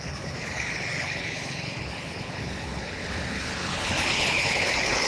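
Road traffic on wet asphalt: a steady low rumble, a motorbike's tyres hissing by about a second in, then a truck passing close with loud tyre spray hiss, loudest about five seconds in.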